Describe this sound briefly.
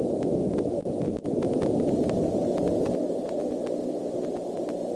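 Steady static-like hiss from an outdoor eagle-cam microphone, mostly low-to-middle in pitch and even in level, with no calls heard.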